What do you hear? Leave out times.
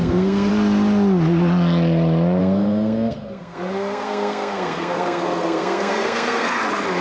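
Mitsubishi Lancer Evo 8's turbocharged four-cylinder engine under hard acceleration, revs climbing and dropping sharply at each gear change, several times over.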